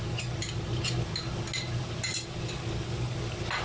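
Light, scattered clinks of metal spoons against a cooking pot as yogurt is spooned into a potato masala, over a steady low hum.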